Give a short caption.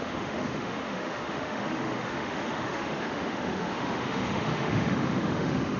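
Steady rain during a thunderstorm.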